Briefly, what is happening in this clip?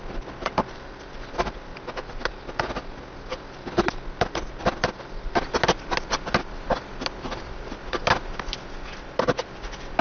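Wooden mallet striking a chisel in a long series of sharp knocks, chipping bark off the live edge of a wood slab.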